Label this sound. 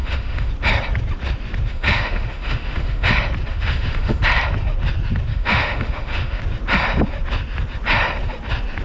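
breathing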